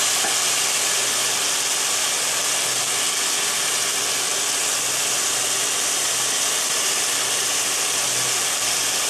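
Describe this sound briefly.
Chicken of the woods mushroom pieces frying in olive oil, sizzling steadily, with a spatula stirring them through the pan.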